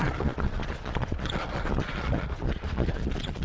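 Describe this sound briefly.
Footsteps of running on wet asphalt, a steady rhythm of footfalls, with wind rumbling on the microphone of a camera carried at running pace.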